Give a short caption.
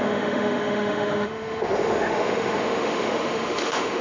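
Dreame H12 Pro wet-dry vacuum running its self-cleaning cycle in the base station, its motor humming steadily while the roller spins.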